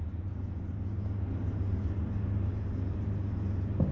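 Steady low hum with an even hiss of room background noise, unchanging throughout.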